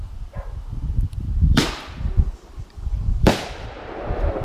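Fireworks going off: two sharp bangs about a second and a half apart, the second trailing away in a long echo.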